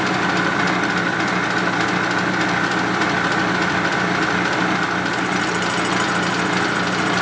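Milling machine running a cutter through the combustion chamber of a cast-aluminium Harley-Davidson Panhead cylinder head, a steady machine hum with a high whine. Near the end the sound turns into a fast, even chatter as the cutter works the chamber wall.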